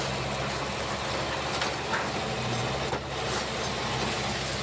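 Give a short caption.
Diesel engine of a small Komatsu crawler bulldozer running under changing load over a steady noisy background.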